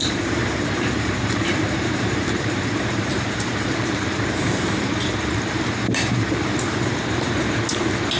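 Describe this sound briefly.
Chopsticks and spoons clicking and scraping on plates during a meal.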